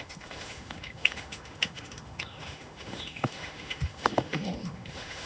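Several cats chewing and lapping soft wet cat food from a plate: faint, scattered small wet clicks and smacks.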